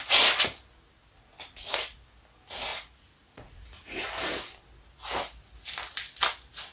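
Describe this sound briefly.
Dry seed husks crackling and crunching under the soles of black Nike Air Max Plus (Tn) sneakers as the feet step and grind on them: many short, irregular crunches throughout.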